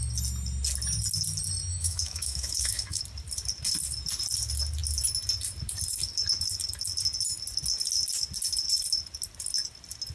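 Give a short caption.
Pet collar jingling in quick, light metallic clicks and faint ringing as a dachshund puppy and a cat play-wrestle.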